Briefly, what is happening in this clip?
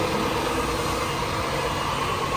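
Radio-controlled scale Scania tipper truck running with a steady mechanical hum and a faint whine.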